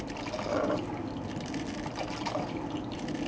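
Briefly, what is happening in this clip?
Mainstays 12-cup drip coffee maker brewing: a steady trickle of coffee into the glass carafe.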